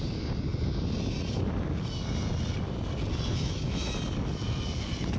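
Wind rushing over the microphone and a zip-line trolley running fast along its steel cable, a steady roar with a faint high whine from about a second in.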